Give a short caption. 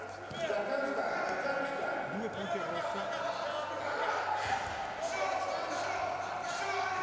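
Men's voices shouting during a Greco-Roman wrestling bout, with a few dull thumps of the wrestlers' bodies on the mat.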